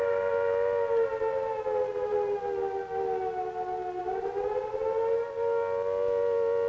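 A siren sounds a steady chord of several tones. Its pitch sags slowly and then climbs back about three and a half seconds in.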